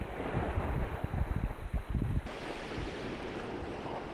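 Wind buffeting the microphone in uneven gusts, over the wash of small sea waves.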